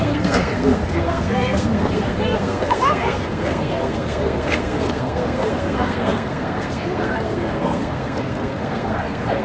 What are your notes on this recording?
international crowd waiting at the lifts of the tower. traffic passing bye. international cityscapes - topographic field recordings and social ambiences